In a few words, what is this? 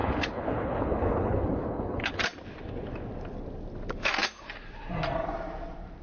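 shotgun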